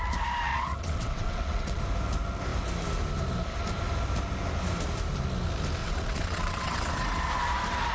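Off-road jeep engine running hard as it drives over rough, rocky ground, with tyres skidding and churning. A steady whine runs over it.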